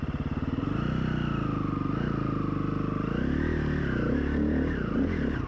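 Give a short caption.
Dirt bike engine revving hard under load, its pitch rising and falling continually as it climbs a rocky hill.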